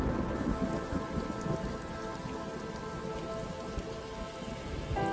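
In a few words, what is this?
thunderstorm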